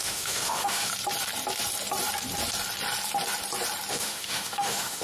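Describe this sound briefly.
Phool makhana (lotus seeds) frying lightly in a little oil in a pan while being stirred: a steady sizzle with frequent irregular clicks and scrapes as the seeds are turned against the pan.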